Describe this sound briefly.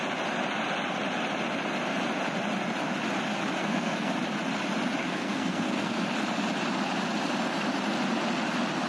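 Flash flood of muddy water and rocks pouring down a steep rocky gully: a loud, steady rushing noise.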